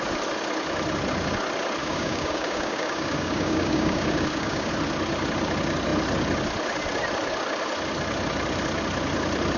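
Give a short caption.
A vehicle engine idling steadily.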